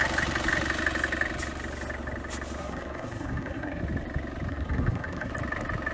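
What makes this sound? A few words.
vehicle engine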